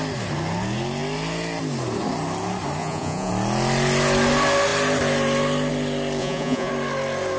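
Drift car's engine revving hard in repeated up-and-down bursts as it approaches, then held at high revs while the rear tyres spin and screech as it slides past sideways, loudest about three and a half to five and a half seconds in. The sound cuts off abruptly at the very end.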